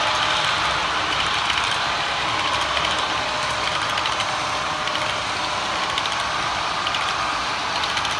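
HO scale model freight cars rolling past on the track: a steady rolling hiss of small metal wheels on rail, with faint rapid clicking.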